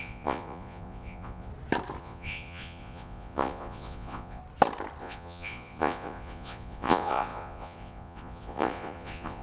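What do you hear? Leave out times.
Tennis rally on a hard court.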